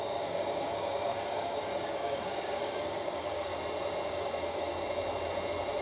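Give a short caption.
Small DC air-blower motor and fan of a hot-air SMD rework station running steadily, a constant whirring rush of air. The motor had been seizing and has just been oiled; it is now running smoothly.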